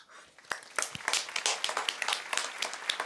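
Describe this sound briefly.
Children blowing out a birthday candle, a short breathy puff.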